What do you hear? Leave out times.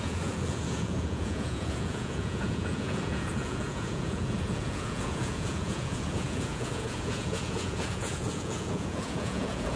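Freight cars of a passing manifest train (covered hoppers, a boxcar and centerbeam flatcars) rolling by close up: a loud, steady rumble of steel wheels on rail with clacking at the rail joints.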